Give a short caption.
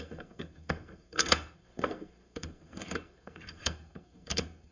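Irregular metal clicks and clacks from the bolt carrier, recoil spring and dust cover of a WE AK airsoft rifle being fitted back into the receiver by hand.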